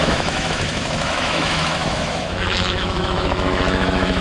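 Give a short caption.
Bell 206 JetRanger helicopter's turbine engine and two-blade main rotor running loud and steady.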